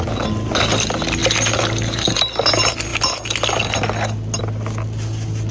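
Small metal bolts, nuts and washers clinking inside a crinkling plastic hardware bag as it is handled and opened, a quick run of rustles and clinks that stops about four seconds in. A steady low hum runs underneath.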